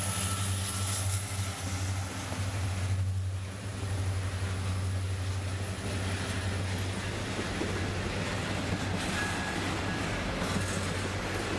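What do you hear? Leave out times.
Norfolk Southern diesel locomotives rumbling as they pull a double-stack intermodal train out of a tunnel.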